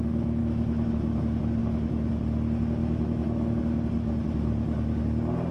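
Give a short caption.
Tuned Alfa Romeo 33 1600 flat-four engine idling steadily.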